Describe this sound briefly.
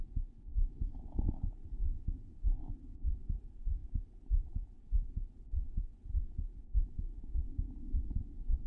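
A man's heart beating hard, close-miked through a microphone strapped against his chest: a steady, regular run of deep thumps.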